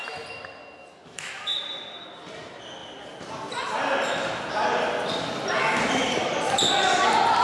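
A basketball bouncing on a hardwood gym floor, with indistinct voices of players and spectators echoing through a large hall; the voices grow louder about halfway through.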